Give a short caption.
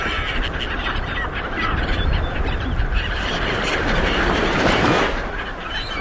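Waves washing onto a shore in slow surges, about three in all, with many birds calling over them.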